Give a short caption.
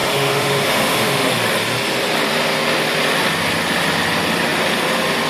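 Vermeer stump grinder running, its cutting wheel grinding into a tree stump: a loud, continuous mix of engine and cutting noise.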